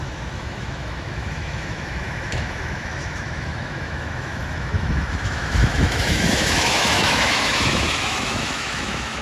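A vehicle passes on the wet road: its tyre hiss swells about halfway through, peaks, then fades over about four seconds, over a steady low rumble with wind buffeting the microphone.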